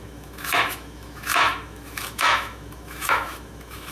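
Chef's knife slicing a carrot into rounds on a wooden cutting board: five slow, evenly spaced cuts a little under a second apart, each ending in a knock of the blade on the board.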